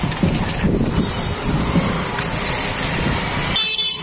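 Steady low rumble of outdoor noise, like an engine running close by.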